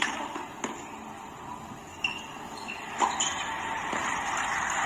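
Tennis ball struck by rackets in a rally: a few sharp hits in the first second and one more a little after three seconds in. Crowd applause then builds and holds toward the end.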